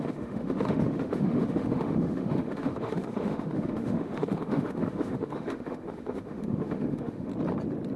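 Mountain bike rolling over a rough cobbled stone track: tyres on loose rock and the frame, chain and parts rattling, a constant clatter of small knocks.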